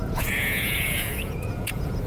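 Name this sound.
animal chirps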